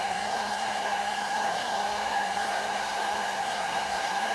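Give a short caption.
Hair dryer running steadily: an even blowing rush with a constant motor whine over it.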